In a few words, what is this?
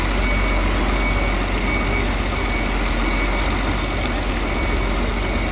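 reversing alarm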